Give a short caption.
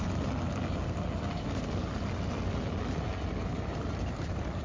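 A boat's engine running steadily with a low hum, under a constant rush of water and wind, as heard on board while underway.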